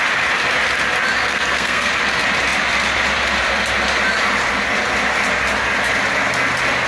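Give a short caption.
Lionel model train running on its track: a steady rolling whir of the motor and wheels.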